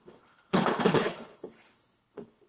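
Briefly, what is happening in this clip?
Metal hand-tool clinks and knocks on the finned cylinder head of a Willys-Knight sleeve-valve engine, as the head nuts are loosened and the binding head is pried loose.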